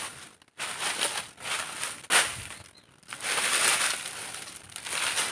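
Dry banana leaves and leaf sheaths rustling and crunching, with footsteps on dry leaf litter, in uneven bursts. A steady high hiss runs underneath.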